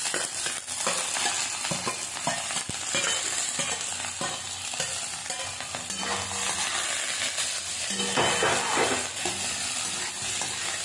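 Sliced onions frying in hot mustard oil in a kadhai: a steady sizzle with scattered crackles, and a spatula stirring the onions near the end.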